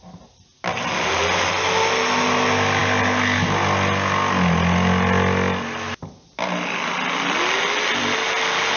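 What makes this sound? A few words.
power tool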